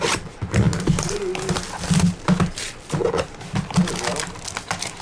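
Plastic wrap and foil card packs crinkling and tearing as a trading-card box is cut open with a utility knife and its packs handled. The sound is a run of irregular crackles and clicks.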